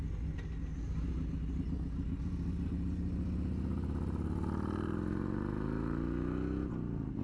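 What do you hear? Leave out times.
Harley-Davidson Road Glide Special's V-twin, through a 2-into-1 aftermarket exhaust, pulling up through the gears.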